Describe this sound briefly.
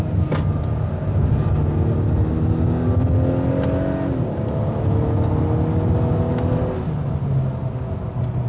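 2021 Acura TLX A-Spec's 2.0-litre turbocharged four-cylinder engine pulling on the road over tyre and road noise.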